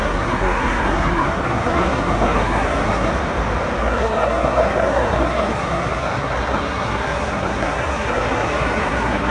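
Steady motorway traffic noise: cars and lorries passing on a wet, slushy carriageway, a continuous hiss of tyres on the wet road.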